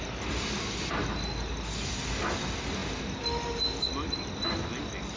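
A train passing: a steady low rumble with a few sharp clicks.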